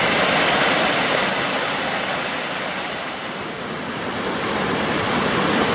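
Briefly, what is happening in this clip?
Waterfall on a mountain creek, water rushing steadily over rock.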